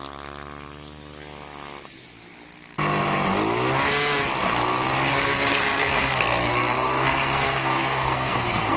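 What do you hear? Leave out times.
Speedway bike's single-cylinder engine at racing speed on the dirt oval, heard up close from on board, its pitch rising and falling as the throttle opens and closes through the turns.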